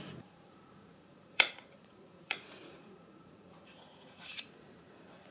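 A metal spoon clinking against a ceramic plate, one sharp clink and then a lighter one, followed by a short soft scrape as whipped cream is spooned onto the plate. A low hum stops under half a second in.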